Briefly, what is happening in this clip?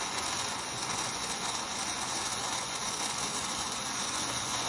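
MIG welding arc on a steel frame, a steady crackling hiss.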